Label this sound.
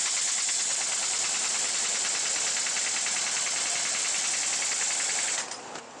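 impact wrench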